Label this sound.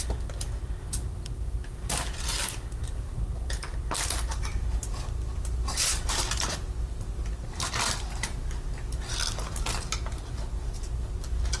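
aluminium foil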